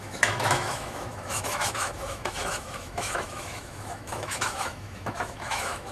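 Metal spoon stirring and scraping around the inside of a stainless steel pot of thickened milk, a string of irregular rasping scrapes against the pot's side and bottom.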